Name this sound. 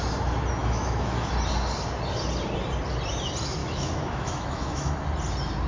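birds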